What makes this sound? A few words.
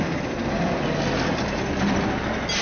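garbage truck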